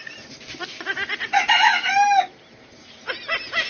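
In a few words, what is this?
rooster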